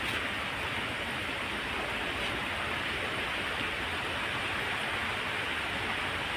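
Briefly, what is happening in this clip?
Heavy rain falling steadily, an even hiss.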